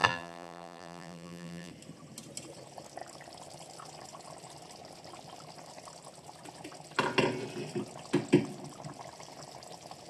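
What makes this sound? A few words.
boiling pot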